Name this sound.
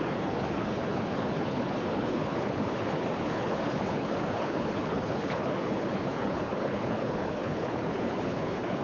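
river rapids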